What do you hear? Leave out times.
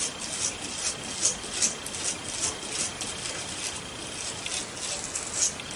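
Toothbrush bristles lightly scrubbing a corroded camera circuit board.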